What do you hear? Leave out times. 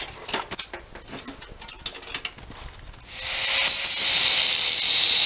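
A bicycle chain and freewheel sprocket clicking as they are turned by hand.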